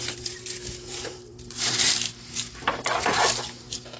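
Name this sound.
dry leaves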